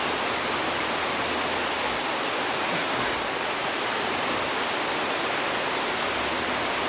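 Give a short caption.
A few knocks.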